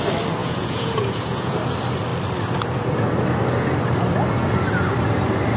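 Steady outdoor ambience: insects chirping high up over a low, even rumble of distant traffic, with a single sharp click about three seconds in.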